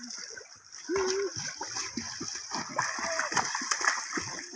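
Children's legs kicking and slapping the water as they swim face down in shallow seawater, an irregular run of splashes.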